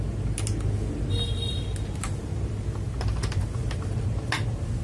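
Scattered sharp plastic clicks and taps of keycaps being handled and pushed onto the Kailh Box switches of an FL Esports MK870 mechanical keyboard, the sharpest click about three-quarters of the way through, over a steady low hum.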